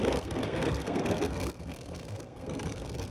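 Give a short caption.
Rapid, irregular mechanical ticking and clicking over a steady noisy background.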